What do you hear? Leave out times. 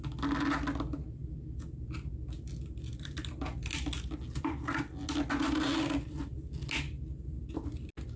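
A thin metal pick scraping, clicking and tearing as it pries the base plate off a 2009 Apple aluminium keyboard, in scattered short bursts over a steady low hum.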